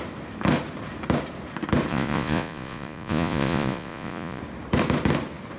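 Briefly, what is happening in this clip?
Fireworks display.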